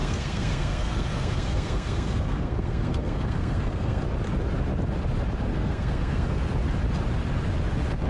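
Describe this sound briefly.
Wind buffeting the microphone of a camera carried at racing speed in a bicycle criterium: a loud, steady, deep rush with no break.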